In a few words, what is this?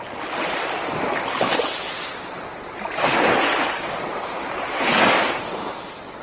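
waves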